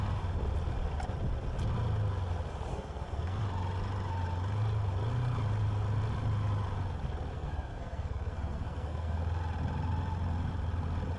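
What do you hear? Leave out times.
The single-cylinder engine of a Hero Xpulse 200 Rally motorcycle running at low revs, its deep note rising and falling a little.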